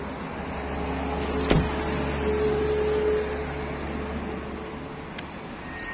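Steady car and road noise with a low hum that swells and then fades in the middle. There is a single sharp thump about two seconds in and a short faint beep near the end.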